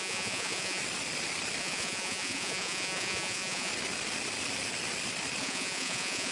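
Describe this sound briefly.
Fiber laser engraver running as it marks a metal Zippo lighter.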